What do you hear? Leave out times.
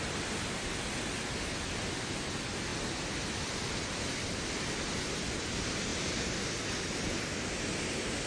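Waterfall's water rushing and splashing onto rocks: a loud, steady, unbroken rush.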